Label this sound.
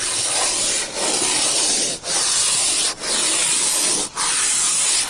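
chalk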